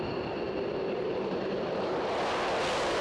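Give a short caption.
F-22 Raptor's twin Pratt & Whitney F119 turbofan engines at takeoff power during the takeoff roll: a steady, loud jet noise with a high whine.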